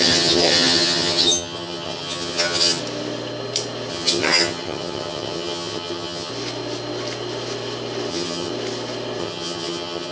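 Industrial Singer sewing machine stitching briefly and then stopping, followed by several sharp clicks and the handling of stiff faux-leather fabric, over a steady low motor hum.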